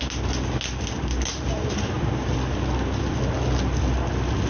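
Shiny gold gift wrap crinkling and tearing as a present is pulled open by hand, in quick bursts of crackles over the first second and a half and once more, loudest, near the end.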